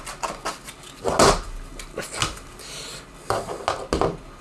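Trading cards being handled and set down on a table: a run of light taps and clicks, with one louder knock about one and a half seconds in.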